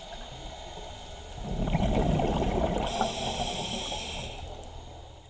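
Scuba diver breathing through a regulator underwater: a gurgling rush of exhaled bubbles about one and a half seconds in, then the hiss of an inhale through the regulator.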